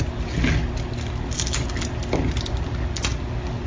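Scattered light clicks and taps of hands and a small cutting tool working the cells and wiring of a dismantled laptop battery pack, with a sharper click about three seconds in.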